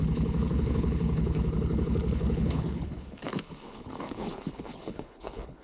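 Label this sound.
ATV engine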